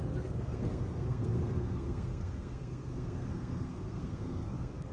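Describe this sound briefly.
Tata Altroz hatchback driving fast, heard from inside the cabin.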